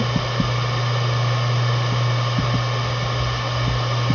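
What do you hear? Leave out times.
Maxtor DiamondMax 17 160GB 7200 RPM hard drive spinning with a steady hum and buzz, the buzz normal for this model. Small read/write-head seek ticks come and go.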